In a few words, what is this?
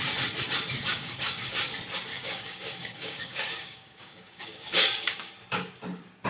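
hacksaw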